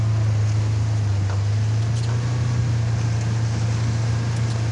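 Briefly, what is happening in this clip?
Off-road buggy's engine running at a steady low drone while driving, with an even rushing hiss underneath.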